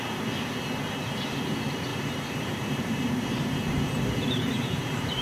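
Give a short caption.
Steady low outdoor background rumble, with a few short, high chirps of small birds scattered through.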